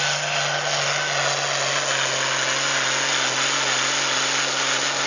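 Altered farm stock John Deere tractor's diesel engine running hard at full throttle, pulling a weight-transfer sled and blowing black smoke. The engine note is steady with a loud hiss above it, and it cuts off suddenly near the end.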